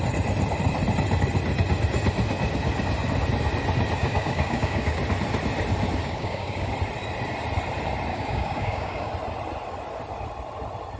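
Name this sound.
train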